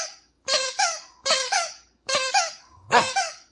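A squeaker in a plush donut toy squeaking over and over as a corgi bites down on it: about six squeaks, each in two notes, in a steady chewing rhythm.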